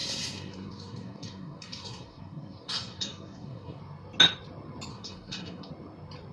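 Tableware handled while eating: light clicks and taps of wooden chopsticks and a spoon against ceramic plates and a rice bowl, with one sharper ringing clink about four seconds in.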